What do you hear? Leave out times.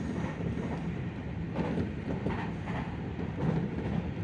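Electric commuter train running at speed, heard from just behind the driver's cab: a steady rolling rumble with frequent clicks of the wheels over the rails.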